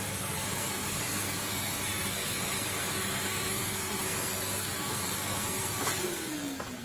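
Henry vacuum cleaner running with its hose held against a bicycle frame port, sucking a thread through the internal cable route. It runs steadily, then about six seconds in there is a click and the motor winds down with a falling whine.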